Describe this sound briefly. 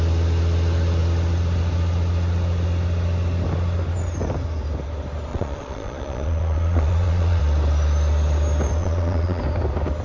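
Cat C15 (6NZ) diesel of a Western Star 4900 truck running under load at steady revs, heard from outside the cab by the mirror.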